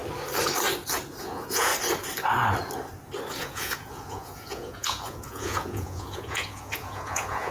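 Close-up chewing of a bite of fried tofu stuffed with meatball (tahu bakso): soft, wet mouth clicks and smacks at a low level, with a brief hum of the voice about two and a half seconds in.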